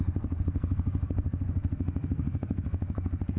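Single-cylinder dirt bike engine idling close by, a loud, steady run of fast, even firing pulses.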